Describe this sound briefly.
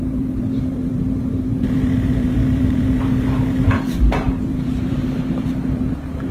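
A steady low machine hum with one even tone.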